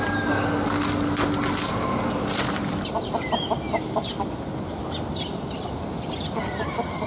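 Domestic hens clucking, with a few sharp taps. About two and a half seconds in, the sound changes abruptly to wild birds chirping and calling, starting with a quick run of short notes.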